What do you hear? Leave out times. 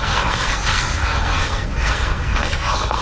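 Long fingernails scratching over a cardboard AirPods Pro box close to the microphone, in short uneven strokes with an occasional light tap.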